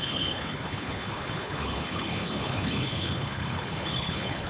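Road traffic running past as a steady hum, with a thin high-pitched squeal that comes and goes for a couple of seconds in the middle.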